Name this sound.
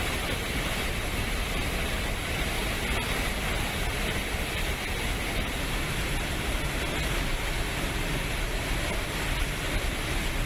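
dam spillway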